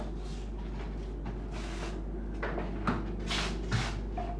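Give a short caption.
Kitchen handling noises over a steady low hum: light knocks and clicks of things being set on a counter and cupboards moved.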